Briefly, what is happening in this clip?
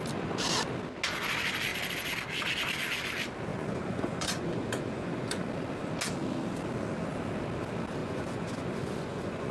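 Short bursts of a cordless drill with a countersink bit deburring drilled holes in a steel plate.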